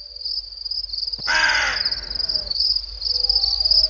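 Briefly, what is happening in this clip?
Morning ambience fading in from silence: a steady high insect trill.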